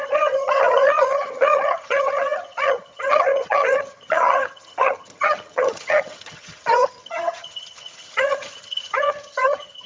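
A pack of beagles baying as they run a rabbit: several hounds' short, arching bawls overlap thickly at first, then thin out about halfway to single calls with short gaps between them.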